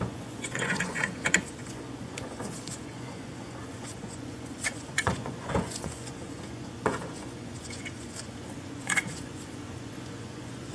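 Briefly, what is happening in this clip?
Scattered metal clicks, clinks and short scrapes from a screw-type brake caliper piston tool being worked by hand on a single-piston brake caliper, forcing the piston back into the bore past its new seal. A low steady hum runs underneath.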